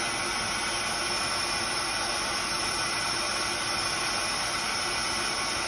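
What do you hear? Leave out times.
Handheld propane torch burning with a steady hiss as its flame heats aluminum for brazing.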